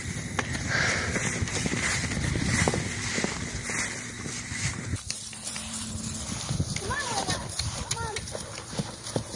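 Spotted pony's hooves beating on grass turf at a canter, a run of soft dull strikes.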